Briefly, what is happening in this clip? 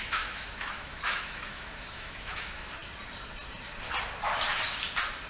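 Floor being wet-mopped by hand.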